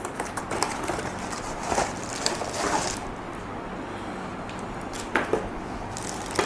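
Rustling and scattered light knocks from a camera tripod and its packaging being handled and unwrapped, with a sharper click about five and a half seconds in, over a steady low hum.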